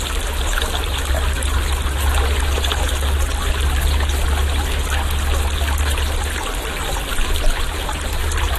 Forest Stream between Mekhanizatorov Settlement and Akhtyrka vilage, Moscow region. 11 Oct. 2021